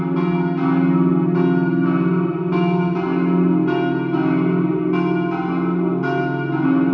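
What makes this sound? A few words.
church bells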